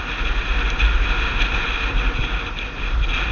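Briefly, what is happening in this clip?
Wind buffeting the microphone of a helmet-mounted camera while a mountain bike rolls fast down a dirt trail, with a steady rolling hiss from the bike.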